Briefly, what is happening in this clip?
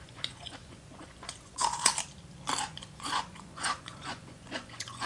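A person chewing food close to the microphone.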